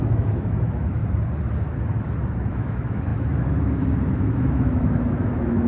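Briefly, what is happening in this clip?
Road traffic: a steady rumble of passing vehicles.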